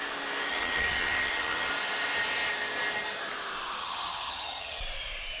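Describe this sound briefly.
Corded circular saw ripping across a sheet of half-inch plywood, its motor whining steadily under load.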